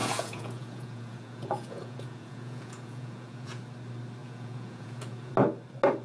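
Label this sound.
faucet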